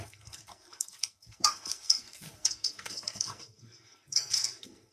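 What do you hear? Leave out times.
Hands rubbing lemon juice over raw whole chickens in a stainless steel bowl: irregular wet squelching and slapping of the raw skin, with a few sharper bursts.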